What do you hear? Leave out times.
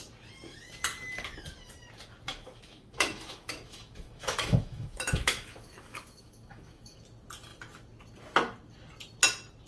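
Forks and spoons clinking and scraping on ceramic plates and a bowl while eating, in irregular separate clinks.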